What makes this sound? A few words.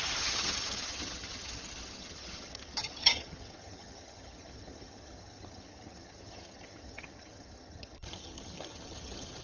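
grilling fish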